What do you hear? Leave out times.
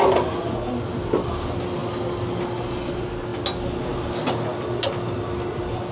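Small glasses and metal parts clinking and knocking on the stainless drip tray grate of an espresso machine.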